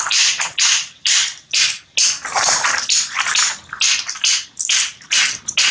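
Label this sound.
footsteps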